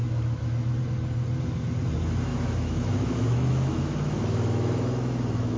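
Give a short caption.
392 HEMI 6.4-litre V8 in a Jeep Wrangler running under load on a chassis dyno.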